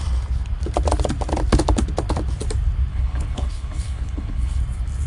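Computer keyboard being typed on: a quick run of keystrokes about a second in, then a few scattered key clicks, over a steady low hum.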